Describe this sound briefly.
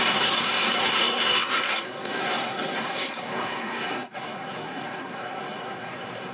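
Band saw running with a steady hum, slicing thin pieces off a wood strip in a crosscut sled.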